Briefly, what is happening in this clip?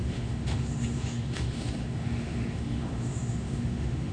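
Bushcraft knife blade shaving curls off a split stick of wood to make a feather stick.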